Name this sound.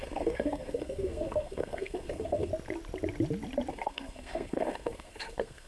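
water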